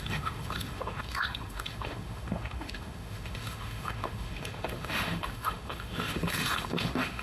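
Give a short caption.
Biting and chewing crispy KFC Golden Egg Crunch fried chicken, the coating crunching and crackling in short, irregular snaps, with the chicken torn apart by hand.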